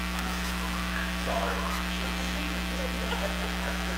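Low, steady electrical mains hum, with a few faint, indistinct sounds over it.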